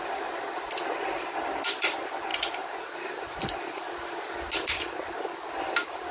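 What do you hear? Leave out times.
Sharp metallic clicks and clinks, singly and in close pairs at irregular intervals, from a ratchet and hex-bit socket working the camshaft holder bolts on a Hyosung GD250's single-cylinder head. A steady low hum runs beneath.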